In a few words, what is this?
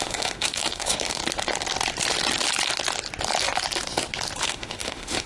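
card pack wrapper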